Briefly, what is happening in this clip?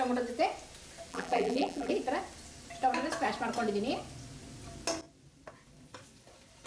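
A steel ladle stirring sambar in an aluminium pressure cooker, with scattered clinks and scrapes of metal against the pot.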